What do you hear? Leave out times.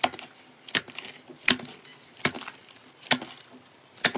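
Pink fluffy slime being squished, stretched and pressed by hand, giving sharp sticky clicks and pops.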